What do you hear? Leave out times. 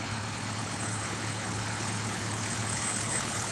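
Fire trucks rolling past at walking pace: the steady low rumble of their big diesel engines, running near idle.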